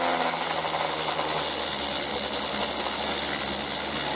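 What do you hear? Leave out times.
Motor scooter engine running under way, its pitch rising and falling several times as the ride goes on, with a steady high whine above it.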